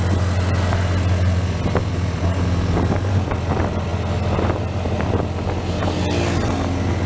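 Mototaxi's small motorcycle engine running steadily under way, a constant low drone with road and wind noise, and a few brief changes in pitch about halfway through.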